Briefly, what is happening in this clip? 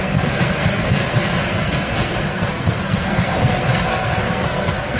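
Passenger coaches of a diesel-hauled fast train rolling away, their wheels clacking over the rail joints, the sound fading steadily as the train recedes.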